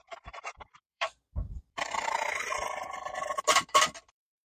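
A spoon stirring instant coffee in a cup: a quick run of short scraping clicks at about three a second. About two seconds in comes a longer, steadier noisy sound, and two sharp knocks follow near the end.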